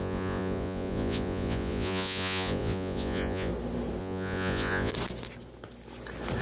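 Scattered light scratching and sharp clicks over a steady low hum, loudest as a quick cluster of clicks about four and a half seconds in.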